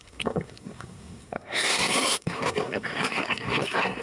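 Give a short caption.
A person slurping instant ramen noodles in several long, wet sucks, with close, sticky chewing clicks and smacks in between.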